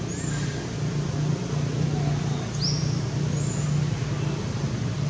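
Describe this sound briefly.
Steady outdoor background of road-traffic hum and noise.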